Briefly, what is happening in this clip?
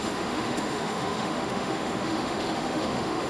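Steady sizzling hiss of beef patties frying in a pan, with a few light taps and clicks as a spatula and toppings are set on a wooden cutting board.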